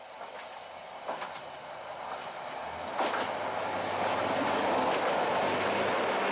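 Hojo Railway Flower 2000 single-car diesel railcar passing close by: engine running and wheels clicking over rail joints, getting louder about three seconds in as the car draws level and then staying loud.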